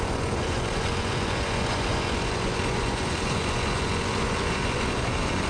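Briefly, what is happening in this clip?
Racing kart's small engine running hard on track, its pitch rising and falling a little as the kart goes through the corners, over a steady rush of wind and road noise.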